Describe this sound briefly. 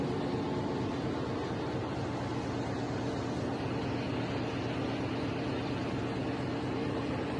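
Large engines and generators running in a ship's engine room: a loud, steady drone made of many constant, layered pitches.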